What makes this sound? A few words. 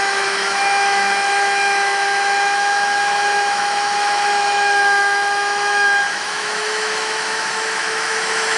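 router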